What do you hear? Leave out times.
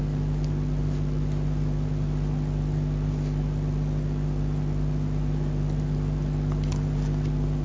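Soft, squishy chewing of cream cake and pastry, with a few sharp clicks of a metal fork, over a steady electrical hum.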